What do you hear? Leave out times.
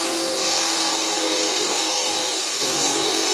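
Bosch jigsaw cutting fibreboard, its motor pitch sagging and recovering as the blade loads in the cut.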